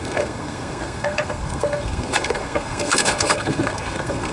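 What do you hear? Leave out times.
Sharp clicks and crackles from a control knob being turned on a vintage Magnavox console stereo.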